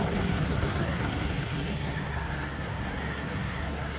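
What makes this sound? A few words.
tractor engine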